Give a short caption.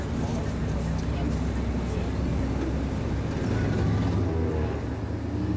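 Street traffic: a car engine running close by.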